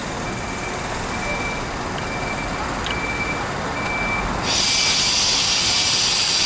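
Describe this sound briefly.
Railcar mover's warning alarm beeping steadily over its running engine.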